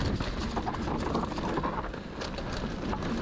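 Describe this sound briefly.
Mountain bike rolling along a dirt and gravel trail: steady tyre noise with frequent small rattles and knocks from the bike, and wind buffeting the microphone.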